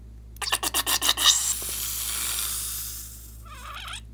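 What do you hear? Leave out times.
Scissors snip through the rubber tip of a slime-filled balloon, a short sharp cut.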